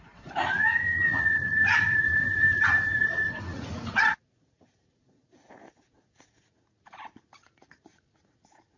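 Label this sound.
dog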